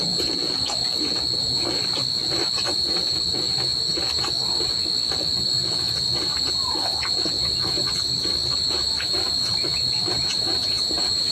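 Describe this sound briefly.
Crickets trilling steadily as one continuous high-pitched tone.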